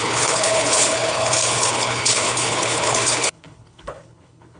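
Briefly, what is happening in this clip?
Hart cordless vacuum running on carpet with a steady motor hum and a held tone.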